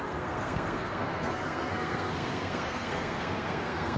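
Swollen flash-flood river rushing, a steady heavy roar of churning water that sits low in pitch. Two short thumps cut through it, one about a second in and a louder one near the end.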